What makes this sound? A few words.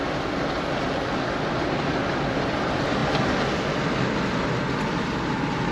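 car interior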